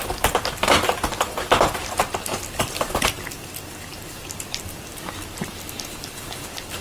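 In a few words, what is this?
grooming brush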